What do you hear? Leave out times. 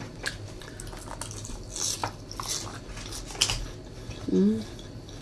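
Mouth sounds of chewing salad.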